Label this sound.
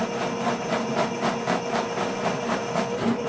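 drain snake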